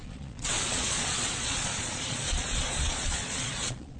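A spray hisses steadily for about three seconds, starting and stopping abruptly, with a few soft low bumps partway through.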